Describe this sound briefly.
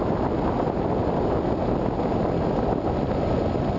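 Low-flying aircraft in flight, heard as a steady, dense rush of air and engine noise on the onboard camera's microphone.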